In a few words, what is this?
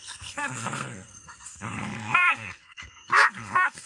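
dog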